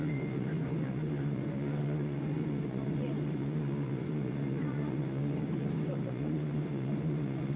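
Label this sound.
airliner cabin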